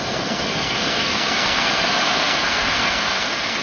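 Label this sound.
ocean waves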